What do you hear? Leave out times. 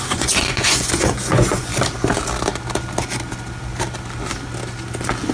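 Paper pages of a model-kit instruction manual being turned and handled, rustling and crinkling in short bursts.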